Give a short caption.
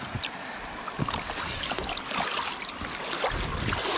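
River water sloshing and splashing around a floating hard plastic case as it is pushed under and bobs back up, over the steady rush of the river.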